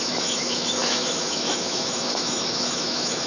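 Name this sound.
insect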